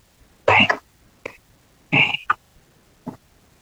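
A person's voice: two short, faint vocal sounds about a second and a half apart, each followed by a smaller one, over near silence.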